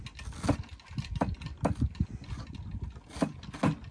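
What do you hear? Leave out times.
Small Bowie knife chopping onion thinly on a cutting board.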